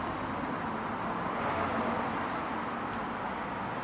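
Beer pouring from a can over ice into a plastic cup and foaming up, a steady rushing pour.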